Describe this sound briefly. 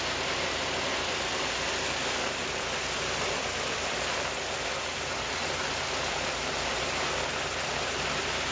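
The Il-14T's left engine, a Shvetsov ASh-82T fourteen-cylinder radial, running steadily and loud.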